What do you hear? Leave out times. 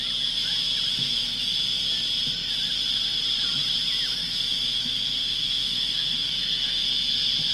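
A steady, high-pitched insect chorus.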